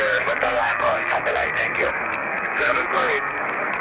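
Single-sideband voice heard through an amateur radio receiver on the FO-29 satellite downlink: a thin, narrow-band voice that the recogniser could not make out, over steady receiver hiss. The voice stops about three and a half seconds in, leaving only hiss.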